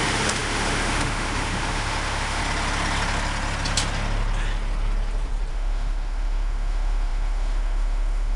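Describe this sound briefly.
Caterpillar C15 diesel engine of a Peterbilt 386 idling steadily with a deep, even drone.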